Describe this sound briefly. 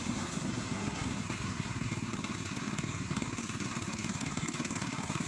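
The engine of a Woodland Mills HM122 portable band sawmill running steadily under load while the band blade cuts lengthwise through a log, with a steady high-pitched hiss from the blade.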